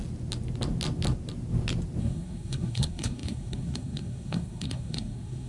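Marker tip tapping and clicking faintly on a glass lightboard while a formula is written: a dozen or so short, irregular clicks.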